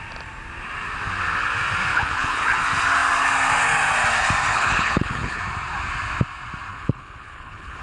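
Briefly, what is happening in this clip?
Turbocharged FC Mazda RX-7 drag car at full throttle on a quarter-mile pass.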